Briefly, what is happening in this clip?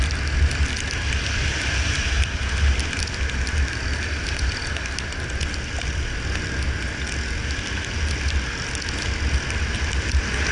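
Onboard sound of a Yamaha Fazer 250 motorcycle riding in wet traffic: its single-cylinder engine runs under steady wind rush, with scattered sharp clicks in the first part.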